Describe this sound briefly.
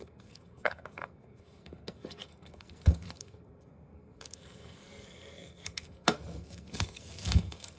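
Photocards and a hardcover photobook being handled on a desk.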